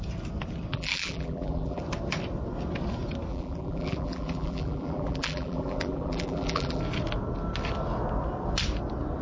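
Axe chopping dry firewood logs: about five sharp strikes at irregular intervals, with the wood cracking and splintering, over a steady low rumble.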